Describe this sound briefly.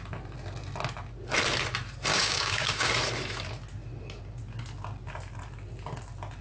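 Plastic piping bag crinkling in bursts as it is squeezed to pipe whipped-cream rosettes.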